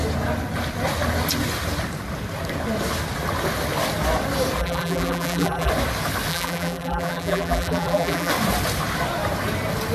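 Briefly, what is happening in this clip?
Swimmers splashing and kicking in a pool, a steady wash of churned water, with indistinct voices in the background.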